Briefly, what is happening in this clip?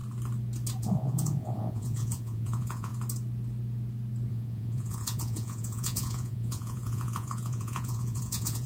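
Typing on a computer keyboard in bursts of rapid key clicks with short pauses between them, over a steady low hum.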